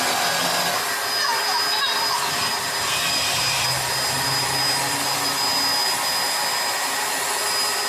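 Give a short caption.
Yeedi Cube robot vacuum running as it drives over a tile floor: a steady motor whine with brush and wheel noise.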